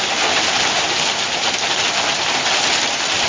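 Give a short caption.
A heavy hail shower: hailstones pelting down hard and steadily on the ground and a parked ute, a dense, even hiss.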